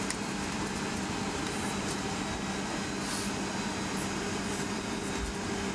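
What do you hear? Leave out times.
Cabin sound of a Boeing 757-200 taxiing: a steady rumble and hum from its Pratt & Whitney PW2000-series turbofans at idle and the rolling airframe.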